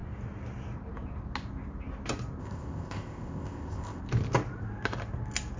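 Hard plastic being handled: scattered small clicks and knocks as a cable connector is pushed into a 3D-printed battery box and the box is turned in the hands, with a cluster of louder knocks about four seconds in as a Bosch glue gun is fitted onto the case. A steady low hum sits underneath.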